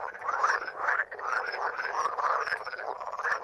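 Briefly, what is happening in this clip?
A dense chorus of many frogs croaking close up, their rapid pulsed calls overlapping without a break.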